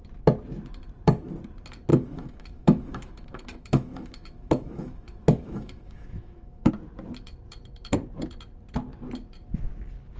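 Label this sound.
tapping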